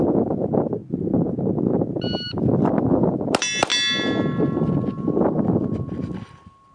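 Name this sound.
gunshot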